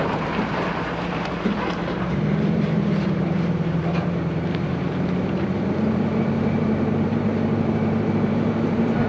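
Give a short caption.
Truck engine pulling a loaded trailer, with tyre and trailer noise over gravel and pavement.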